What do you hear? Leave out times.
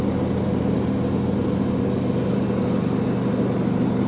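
Riding lawn mower's engine running at a steady speed while mowing, heard close from the seat.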